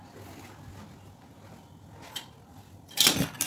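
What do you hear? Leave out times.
Hand tools and small metal parts clinking and rattling as they are handled.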